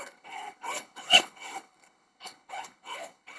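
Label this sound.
parrot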